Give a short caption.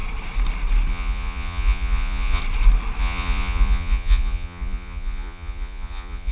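Wind rumble on an action camera's microphone during a fast downhill run on a Trek Slash mountain bike, with tyres running over dirt and the bike rattling over rough ground.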